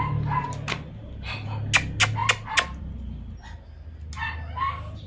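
Small dogs whimpering softly in short, scattered calls, with four sharp clicks in quick succession about one and a half seconds in, over a low steady hum.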